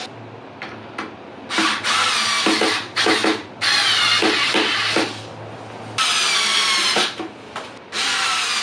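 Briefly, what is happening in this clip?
Small cordless screwdriver driving half-inch zinc-coated flathead wood screws through a metal L bracket into a wooden chair frame. The motor runs in about six short bursts.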